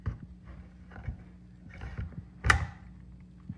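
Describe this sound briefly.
Hard plastic Safariland ALS retention holster and pistol clicking and rattling as the thumb works the ALS release lever: a few light clicks.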